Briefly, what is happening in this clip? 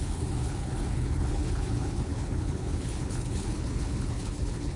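Steady low rumble of a car's engine and tyres heard from inside the cabin while driving slowly on a paved road.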